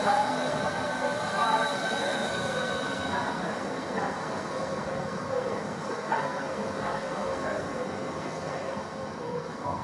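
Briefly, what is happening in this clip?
High-speed electric train running through an underground station, its sound building up.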